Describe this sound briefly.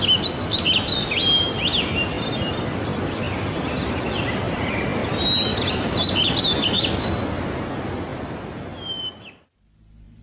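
Several birds chirping and trilling in repeated bouts over a steady outdoor hiss.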